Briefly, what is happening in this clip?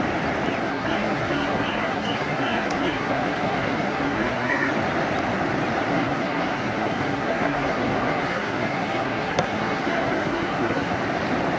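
Steady rush of a shallow, fast river running over stones and small rapids.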